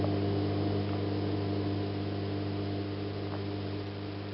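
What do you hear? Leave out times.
A steady low electrical hum over faint hiss.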